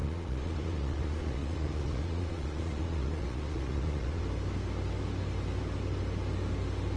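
Steady low hum with an even hiss, unchanging throughout: constant background room noise.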